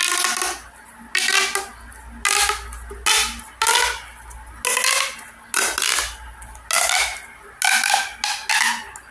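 A corrugated plastic straw pop tube fidget toy being pulled out and pushed back in, its ribbed segments snapping open and shut in quick ratcheting runs: about ten short bursts, each lasting under a second, with brief pauses between.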